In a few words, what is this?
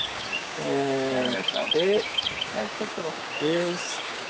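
bird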